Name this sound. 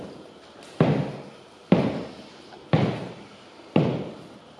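high heels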